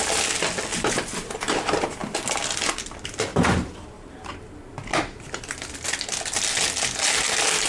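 Foil wrapper of a 2024 Bowman Chrome trading-card pack being torn open and crinkled by hand, in irregular crackling bursts that are loudest about halfway through and again near the end.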